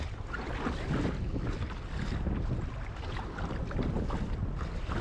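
Wind buffeting the microphone over choppy sea, with water splashing irregularly against a sea kayak's hull and paddle blades as it is paddled through the chop.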